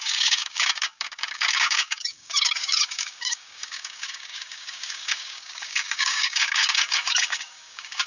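Sped-up, high-pitched clatter of a car seat and its mounting bolts being set onto the car's steel floor pan and fastened: quick runs of clicks, scrapes and squeaks.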